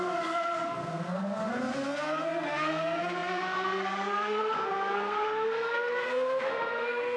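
Racing engine accelerating hard. Its note drops sharply about half a second in as it shifts up, then climbs steadily for several seconds, with a slight dip near the end at the next upshift.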